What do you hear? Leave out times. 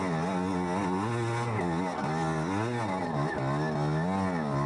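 Single-cylinder dirt bike engine being ridden off-road, its revs rising and falling.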